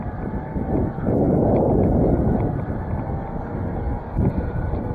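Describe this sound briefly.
Wind rushing over the camera microphone, with tyre noise from a bicycle rolling fast down a paved road.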